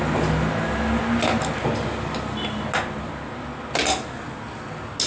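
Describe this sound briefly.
A handful of sharp metallic clinks, some in quick pairs, as a bicycle bottom-bracket cup is unscrewed by hand and drawn out of the frame's shell, over a steady background hum.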